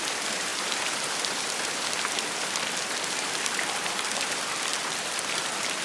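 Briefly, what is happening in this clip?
Steady rain falling on forest leaves: an even hiss with many scattered, sharp drop ticks.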